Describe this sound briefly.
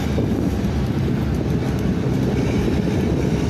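Cummins ISBe 6.7 straight-six diesel of an Agrale MT15 city bus, fitted with a free-flow exhaust, running under way and heard from inside the cabin. The engine note rises and falls a few times as the bus accelerates and eases off.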